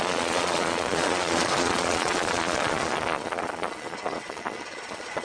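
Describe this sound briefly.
The Stampe SV4B biplane's de Havilland Gipsy Major inverted four-cylinder engine running at high power during its pre-takeoff run-up.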